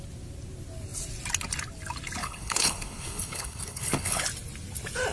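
Water splashing and trickling as a fish is handled at the side of a wooden boat, with scattered small splashes, one sharp loud impact about two and a half seconds in and a smaller one a second later.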